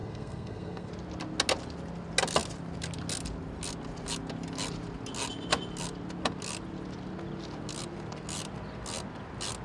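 Light, irregular metal clicks and ticks as a long-shaft nut driver turns a screw at the capacitor mounting strap inside an air-conditioner's electrical compartment. A faint steady low hum sits underneath.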